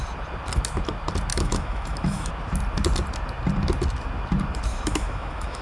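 Typing on a computer keyboard: a quick, irregular run of keystrokes.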